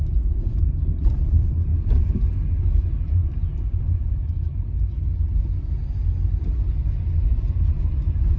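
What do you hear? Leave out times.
Low, steady rumble of a car being driven, engine and tyre noise heard from the car.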